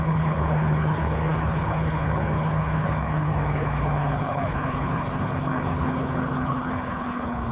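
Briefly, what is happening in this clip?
Tractor diesel engines running hard at high revs under heavy load, pulling a loaded sugarcane trolley that is stuck.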